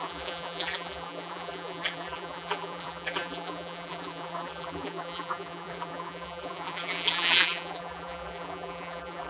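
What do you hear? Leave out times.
Sliced onions frying in hot ghee in a stainless steel kadai.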